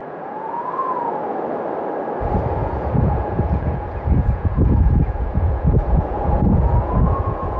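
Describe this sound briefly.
A steady siren-like tone with two slow rising-and-falling swoops.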